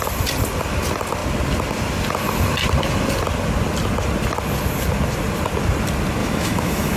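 Footsteps of someone walking on wet asphalt: a loose series of light taps and scuffs over a low, steady outdoor rumble.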